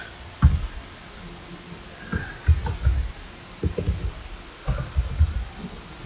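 Computer keyboard typing and clicking in four short clusters with pauses between, the keystrokes carrying as soft low thumps.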